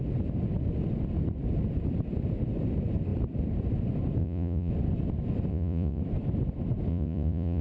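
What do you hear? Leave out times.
Car driving at highway speed: a steady, loud rumble of wind and road noise on a camera mounted outside on the hood.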